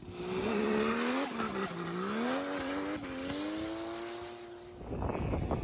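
Swapped-in Toyota 1JZ straight-six in a BMW E30 at high revs through a drift, its pitch dipping and then climbing as the throttle is worked, with the tyres squealing under it. About five seconds in it gives way to wind rumbling on the microphone.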